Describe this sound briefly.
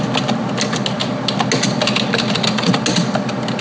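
Computer keyboard keys being tapped in irregular runs of typing, over a steady low hum.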